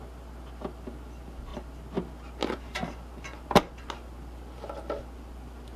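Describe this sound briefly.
Scattered clicks and rustling as server memory modules (16 GB DIMMs) are handled out of an anti-static bag and pushed into the memory slots, with a few sharper clicks as modules snap into place.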